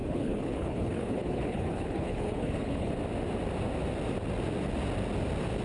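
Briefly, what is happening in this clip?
Loud, steady wind and road rush on a camera mounted outside the Ferrari F12berlinetta at track speed.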